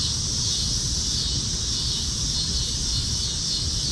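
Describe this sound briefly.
Steady, high-pitched chorus of summer insects such as crickets droning without a break.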